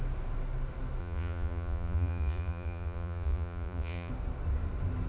Mladinska, Maribor, Slovenia - late night october cricket, radio